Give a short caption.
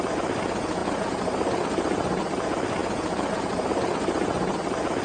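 Helicopter rotors and engine running steadily, with a thin high whine above the rotor noise.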